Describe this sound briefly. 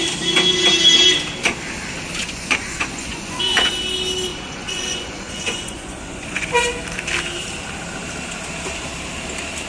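Road traffic going by, with vehicle horns tooting briefly a few times and scattered sharp clicks and knocks.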